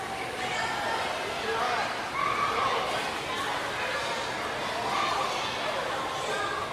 Mountlake Terrace Pool - Swimming Pool
A popular community pool is packed on the first sunny day of spring vacation.
Major elements:
* Kids yelling, running, playing, splashing, jumping in
* Lifeguards trying to keep order
* Diving board
* Water basketball game
* Parents in the water & on deck
* The whoosh of the air circulation system
Washington, United States of America, 17 April 1999